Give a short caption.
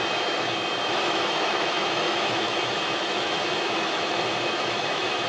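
Hot-air rework station blowing a steady hiss of air with a faint hum, set to 300 °C and airflow 6, while a small surface-mount resistor is reflowed back onto the board.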